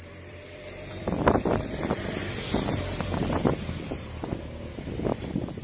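Moto Guzzi V7 Anniversario's air-cooled transverse V-twin running at idle, a steady low hum that turns louder and more uneven about a second in, with wind buffeting the microphone.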